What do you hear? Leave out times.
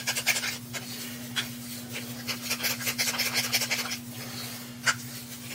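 Wooden craft stick stirring thick acrylic paint in a small plastic cup: faint scraping and rubbing, with a few light taps of the stick against the cup.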